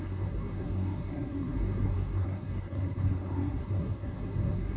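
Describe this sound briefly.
Handling of an HP Officejet inkjet printer and its ink cartridge.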